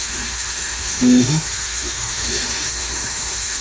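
Steady hiss of a stovetop pot of chicken, potatoes and carrots simmering in broth over a low flame. A short vocal sound is heard about a second in.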